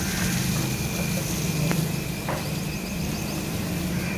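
A steady low engine drone with a faint, thin high tone held above it and a couple of small clicks about one and a half seconds in.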